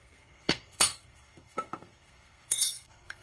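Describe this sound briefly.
Sharp metallic clinks of brake pads and hardware knocking against a Brembo six-piston brake caliper as they are handled.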